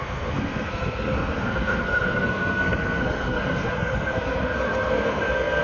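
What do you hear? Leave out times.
Boeing 737-800's CFM56 turbofan engines at takeoff power.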